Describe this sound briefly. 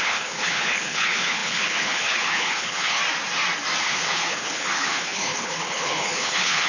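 Vacuum cleaner running with a steady airy hiss that flutters and shifts as the nozzle is worked over a boxer dog's coat.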